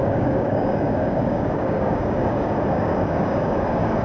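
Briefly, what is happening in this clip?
Bombardier Flexity Outlook low-floor streetcar approaching slowly through a curved underground tunnel and pulling in at the platform, wheels running on the rails. A steady rumble carries on throughout.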